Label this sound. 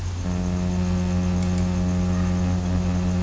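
electrical hum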